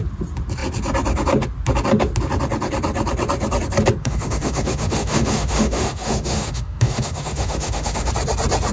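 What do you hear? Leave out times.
Colored pencil shading on sketchbook paper: a steady, fast, scratchy rubbing of many quick strokes, with a few brief pauses.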